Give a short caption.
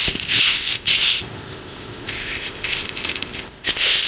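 Fingers stirring and pressing dry herb panko breadcrumbs in a foam tray, working them onto a freshwater prawn's tail: dry, crunchy rustling in several short bouts with quiet gaps between.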